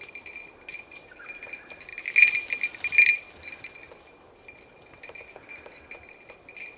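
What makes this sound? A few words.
dog bell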